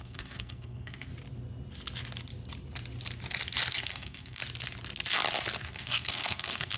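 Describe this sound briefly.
Trading card pack wrappers being torn open and crinkled, in two long bouts of crackling, with quieter handling of cards in between.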